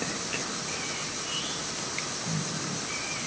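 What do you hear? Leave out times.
Steady, high-pitched chorus of crickets and other insects.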